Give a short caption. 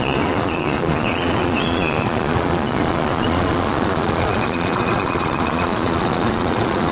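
Outdoor woodland ambience with a steady background hiss and faint high bird calls.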